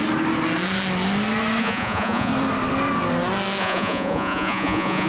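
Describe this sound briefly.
Drift car's engine revving up and down again and again as it slides, with its tyres squealing.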